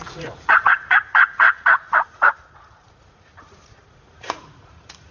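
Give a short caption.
Wild turkey calling.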